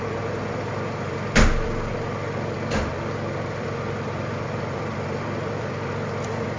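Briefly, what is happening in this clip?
A steady low hum.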